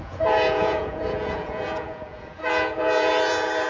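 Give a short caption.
A Norfolk Southern diesel locomotive's multi-chime air horn played in a horn show: a string of short toots and a few longer blasts in an irregular pattern, a pause.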